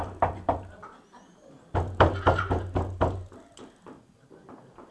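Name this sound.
knocking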